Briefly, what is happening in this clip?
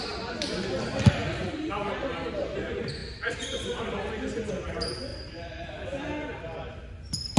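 Gymnasium sound of an indoor volleyball game: players' voices echoing in the large hall, with a ball hitting and bouncing on the court floor now and then.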